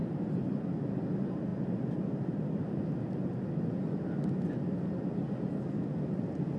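Steady cabin noise of a jet airliner in flight, heard from inside the cabin: an even rushing drone of engines and airflow, strongest in the low range, with no breaks or changes.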